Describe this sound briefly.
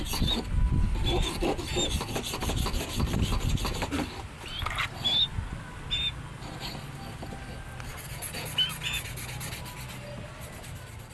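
Steel blade being sharpened by hand with a whetstone.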